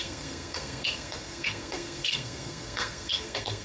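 A run of about ten short, sharp clicks at uneven intervals.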